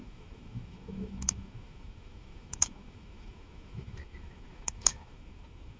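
Computer mouse button clicks, sharp and isolated: one about a second in, one about two and a half seconds in, then two quick clicks about four and a half seconds in.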